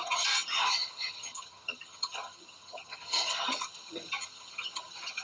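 Noodles slurped and eaten in quick forkfuls, with the fork clinking and scraping on a plate; the loudest slurps come about half a second in and again just after three seconds.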